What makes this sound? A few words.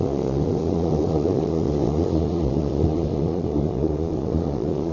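ocean waves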